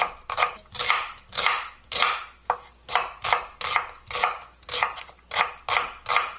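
Kitchen knife coarsely chopping an onion on a wooden cutting board: a steady run of strokes, about two a second, stopping shortly before the end.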